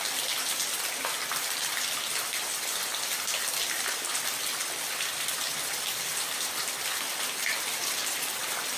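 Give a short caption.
Steady rain falling: an even hiss with scattered sharper ticks of single drops striking a surface.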